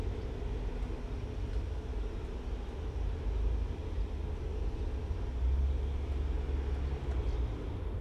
Maribor, Studenci station, cargo terminals - industrial sounds
a train, sound from inside a factory buildung, voices.
(SD702 DPA4060)